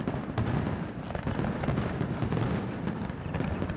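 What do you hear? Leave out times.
Aerial firework shells of a large display bursting.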